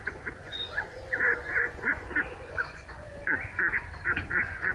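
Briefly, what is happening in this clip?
A flock of domestic ducks quacking.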